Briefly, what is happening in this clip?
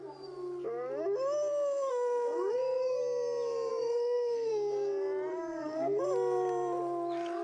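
A wolf pack howling in chorus: several long, overlapping howls that rise and fall in pitch, starting after a brief silence, over a low steady hum.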